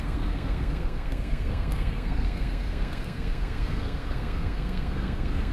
Historical monuments, Birdsong sound, Hot weather, Traffic Sound
15 May, 11:30